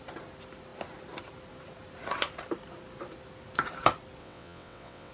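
Small clicks and taps of steel precision screwdriver bits and their plastic case being handled. A few light clicks come at first, then a cluster of sharper ones, with the loudest pair about three and a half seconds in.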